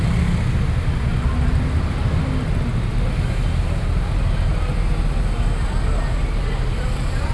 Zhongzheng Rd., Shilin - soundwalk
Traffic Noise, Walking in the street, Children frolic sound, Binaural recordings, Sony PCM D50 + Soundman OKM II